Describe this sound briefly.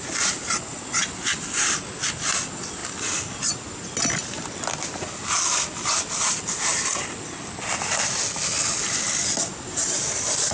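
Machete blade prying and splitting bark off a log section: irregular sharp cracks and scrapes.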